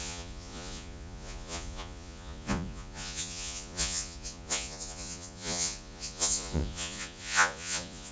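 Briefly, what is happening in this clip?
Small trailer-kit parts and packaging being handled.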